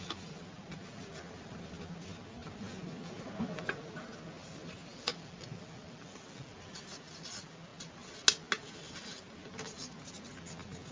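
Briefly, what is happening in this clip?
A small square of origami paper folded and creased by hand: soft rustling and fingernail scrapes along the folds, with scattered sharp clicks.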